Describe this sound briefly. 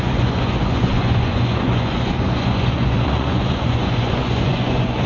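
De Havilland Canada Dash 8 Q400's two Pratt & Whitney PW150A turboprop engines running, their six-bladed propellers turning as the airliner taxis: a steady low drone under a rushing propeller noise.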